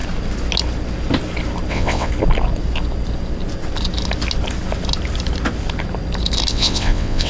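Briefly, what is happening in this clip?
Brown tabby cat eating dry kibble from a glass bowl.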